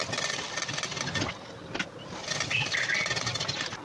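Hot ghee crackling and sizzling in a wok as anarse deep-fry, in two spells with a short pause between them. A single sharp click about halfway through, and a short high chirp a little after two and a half seconds in.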